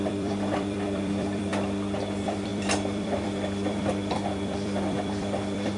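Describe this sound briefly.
Front-loading washing machine running its wash cycle: the drum motor hums steadily while the laundry tumbles with irregular clicks and knocks. The hum comes in suddenly as the drum starts turning.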